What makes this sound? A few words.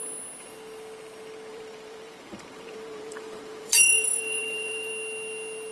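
tuning fork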